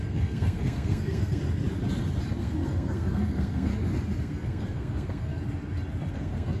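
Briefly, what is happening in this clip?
Union Pacific coal cars rolling past at a slow pace, wheels clattering steadily over the rail joints, with the crossing bells ringing.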